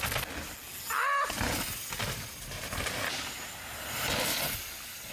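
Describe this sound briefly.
Downhill mountain bikes passing over a muddy dirt trail: tyre noise and rattling that swell and fade in several passes.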